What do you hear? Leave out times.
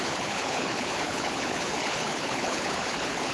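Rosogolla (chhena balls) boiling hard in sugar syrup in a wide pan, a steady frothing, bubbling hiss.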